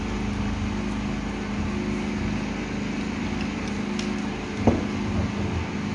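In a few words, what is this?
machine hum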